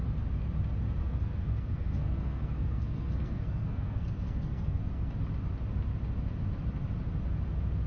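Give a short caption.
Steady low hum and rumble of machinery running inside a mobile dog-grooming bus, with a faint steady tone through it. A few faint clicks, likely from grooming scissors, come now and then.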